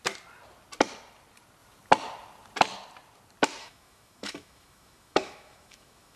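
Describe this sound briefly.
Axe chopping into a felled conifer log.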